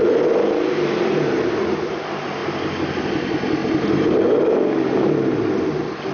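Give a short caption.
Mercedes-Benz W221 S320 CDI's V6 diesel engine through an MEC Design aftermarket exhaust, heard at the tailpipes with the car standing still.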